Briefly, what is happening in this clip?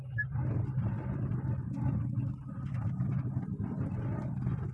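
Excavator's diesel engine running under load, heard from the operator's cab.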